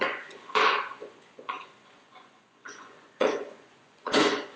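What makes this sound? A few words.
tire changer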